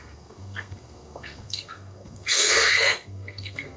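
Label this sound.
eating noodles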